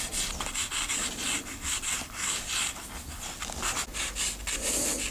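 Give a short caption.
Unison soft pastel stick scratching and rubbing across the painted surface in short, irregular strokes.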